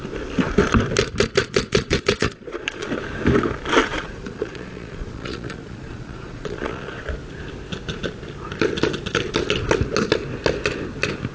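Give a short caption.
Paintball markers firing: scattered single shots and quick strings.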